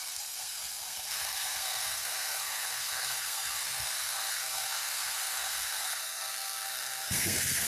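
Cordless drill running steadily with a 5/16-inch bit boring a hole through PVC pipe. It gets louder about a second in and louder again near the end.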